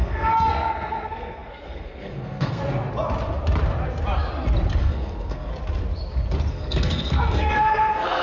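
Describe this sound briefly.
Volleyball being struck and bouncing on a wooden gym floor, short sharp thuds repeating throughout, with players' shouts echoing in a large hall.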